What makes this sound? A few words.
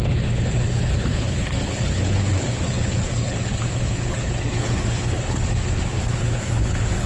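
SUV engine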